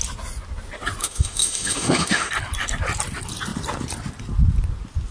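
Puppy making a few short, faint vocal sounds while it plays with a tennis ball.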